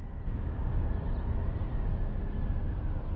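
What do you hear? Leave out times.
Car driving slowly on a paved street: steady tyre and engine noise, strongest at the bottom end.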